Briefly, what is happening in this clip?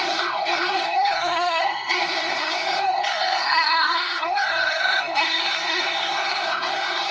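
Fire engine sirens sounding together and switching patterns. A fast yelp opens.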